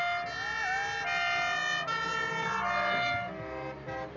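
Convoy trucks' horns blaring in long steady blasts, several pitches overlapping and changing every second or so.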